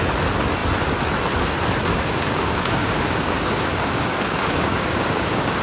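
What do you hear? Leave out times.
Steady rain falling on the clear panels of a geodesic dome and the forest around it, heard from inside the dome as an even, unbroken hiss.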